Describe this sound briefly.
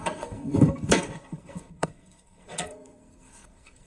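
Hands rubbing and crumbling a dry compressed coco peat brick in an aluminium basin: irregular fibrous rustling and scraping.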